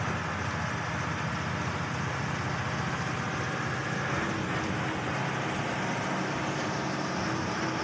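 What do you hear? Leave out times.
Truck's diesel engine running steadily under way, heard from inside the cab.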